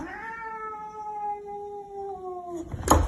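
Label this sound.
cat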